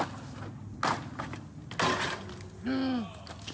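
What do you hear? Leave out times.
BMX bikes landing on and knocking against wooden benches during tricks: a run of separate sharp knocks and clacks, with short shouts between them.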